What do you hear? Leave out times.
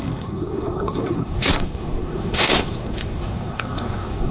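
Small camp stove being lit by hand: four sharp striking scrapes, one at a time.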